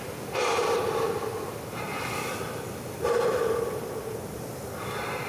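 A man breathing heavily, two loud breaths: one just under half a second in, another about three seconds in, each fading out over about a second.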